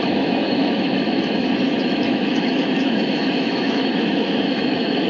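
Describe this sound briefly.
Coleman propane camp grill's burner, just lit, running with a steady hiss.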